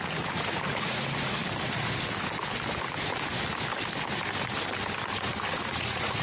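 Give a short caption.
Heavy rain falling steadily on a wet street, as a dense even hiss.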